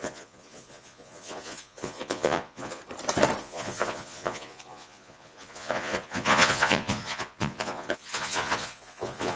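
Cardboard toy box being opened and its plastic playset parts taken out: irregular scraping, rustling and clattering of cardboard and plastic, with a plastic bag crinkling, loudest about six and a half seconds in.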